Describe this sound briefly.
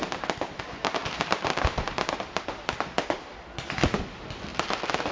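Fireworks display: a steady barrage of aerial shells bursting.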